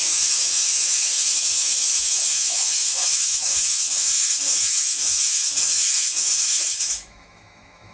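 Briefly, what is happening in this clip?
Sanitizing mist fogger spraying disinfectant mist with a loud steady hiss.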